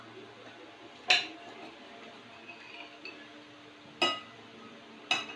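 Spoons clinking against dinner plates while eating: four sharp, ringing clinks at uneven intervals.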